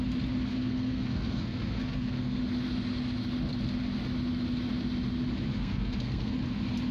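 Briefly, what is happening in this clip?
Car driving through heavy rain, heard from inside the cabin: a steady engine and road hum under a constant hiss of rain and tyre spray.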